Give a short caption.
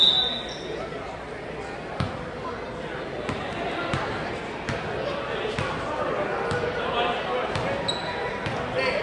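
Basketball dribbling on a hardwood gym floor, with brief high squeaks of players' shoes, over a steady murmur of crowd voices echoing in a large gym.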